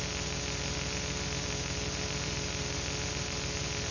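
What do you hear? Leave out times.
Steady hiss with a constant electrical hum of several tones and nothing else: the noise floor of a silent old film transferred to video.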